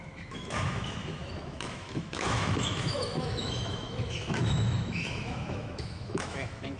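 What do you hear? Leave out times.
A badminton footwork and feeding drill in a large hall.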